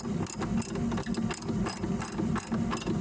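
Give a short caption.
A steady low mechanical hum runs throughout.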